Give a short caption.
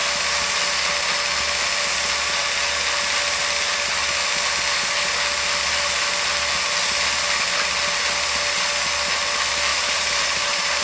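Film projector running: a steady motor whir with the fast, even clatter of the film-advance mechanism and a constant high tone.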